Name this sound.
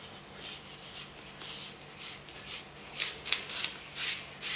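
knife chopping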